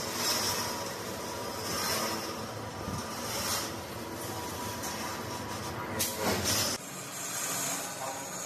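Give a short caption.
Workshop metalworking machinery running, a steady mechanical hiss and hum.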